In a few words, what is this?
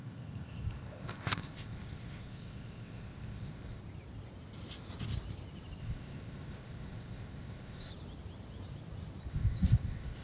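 bird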